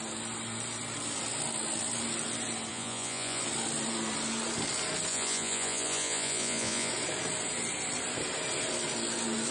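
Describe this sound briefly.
Upright vacuum cleaner running steadily on hallway carpet as it is pushed back and forth, a motor hum under a high whine. A few sharp clicks.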